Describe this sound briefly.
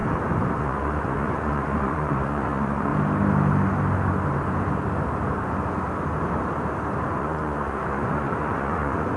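Steady wind and road noise while riding a motor scooter, with engine noise running underneath.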